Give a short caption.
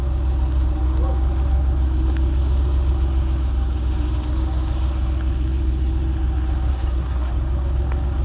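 An engine running at idle.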